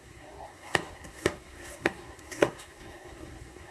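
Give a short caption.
Chef's knife chopping garlic cloves and an onion on a plastic cutting board: sharp, irregular knocks of the blade on the board.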